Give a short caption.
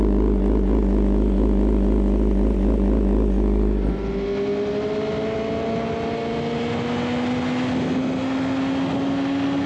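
Four-cylinder 1000cc superbike engine on the move.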